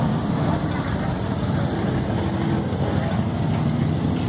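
Steady low rumble of motorcycle engines running in the street.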